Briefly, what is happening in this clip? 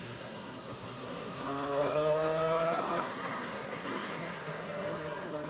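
Motorcycle engine heard from the rider's seat on a downhill run.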